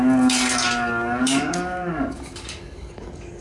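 Cattle mooing: one long drawn-out call lasting about two and a half seconds, followed by a faint steady hum.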